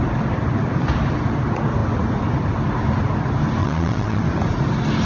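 Steady low rumble with a faint hum, and a few faint knocks.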